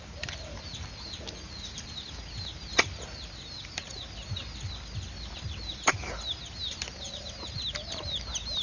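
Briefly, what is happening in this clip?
Chickens clucking, with a dense run of short, high, falling peeps.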